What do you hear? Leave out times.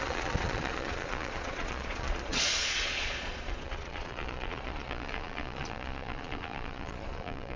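Engine of a yellow Renault heavy machine running steadily.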